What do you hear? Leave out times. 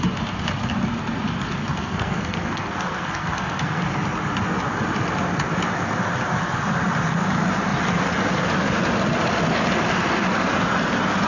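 OO gauge model train, a tank locomotive hauling coaches, running along the layout's track: a steady rushing whir of motor and wheels with light clicks at the rail joints.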